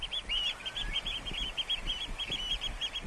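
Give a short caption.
A flock of birds calling.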